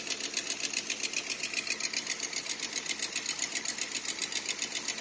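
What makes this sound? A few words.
car engine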